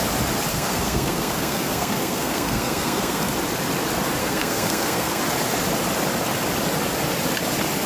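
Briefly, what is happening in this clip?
Fast river rapids rushing and churning close by: a loud, steady wash of whitewater.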